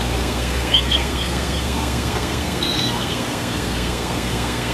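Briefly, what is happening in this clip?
Wild birds chirping and whistling, with many short high calls scattered throughout and a few lower calls now and then, over a faint steady hum.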